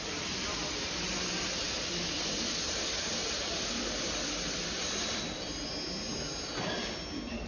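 Rushing noise of an OTIS GeN2 lift car travelling in its shaft behind closed landing doors, swelling and then fading over about five seconds. A few faint high steady tones follow, with a single knock near the end.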